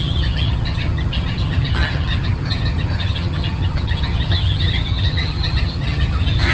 Sitting on the lake, Birdsong, White egrets, Hot weather
Sony PCM D50+ Soundman OKM II